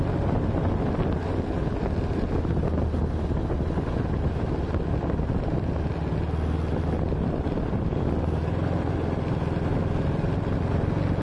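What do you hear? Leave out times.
Motorcycle engine running steadily while riding, with wind rushing over the microphone.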